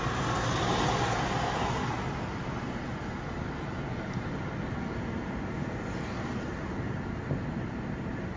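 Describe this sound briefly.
Car interior road noise while driving: a steady rumble of engine and tyres on the road.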